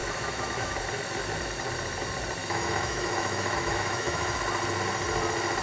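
KitchenAid Artisan stand mixer's motor running steadily at low speed, its beater mixing water into flour for yeast dough. The hum gets a little louder about two and a half seconds in.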